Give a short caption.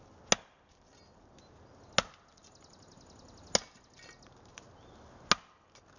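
Baryonyx machete chopping into a standing wooden stump in light, even swings.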